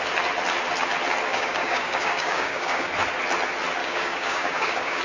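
Audience applauding steadily: many hands clapping together.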